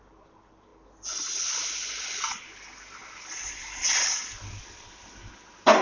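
Smoking-hot mustard oil poured onto a spiced curd and gram-flour masala, sizzling sharply for about a second, then a second shorter sizzle. A few sharp knocks near the end.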